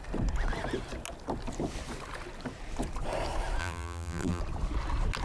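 Water lapping and splashing against the hull of a plastic fishing kayak, with wind rumbling on the microphone. Three sharp clicks are scattered through it.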